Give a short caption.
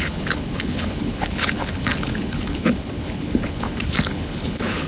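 Bubble gum being chewed close to the microphone: a string of wet, sharp smacks and clicks.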